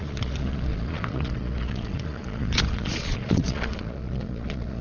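A steady low mechanical hum, with two sharp knocks a little under a second apart about three seconds in, from the fishing rod and reel being handled close to the microphone.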